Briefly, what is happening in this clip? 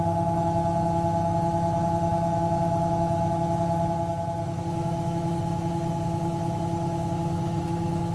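Beko washing machine on its high-speed final spin: a steady motor and drum whine over a low hum.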